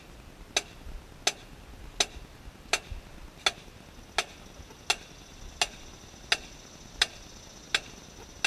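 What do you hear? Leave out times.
Metronome clicking at a steady tempo of about 85 beats a minute, keeping time for a marching band rehearsal.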